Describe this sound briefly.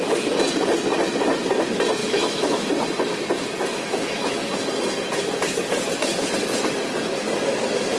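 Freight train cars (covered hoppers and boxcars) rolling past: a steady rumble of steel wheels on the rails, with faint high tones from the wheels above it.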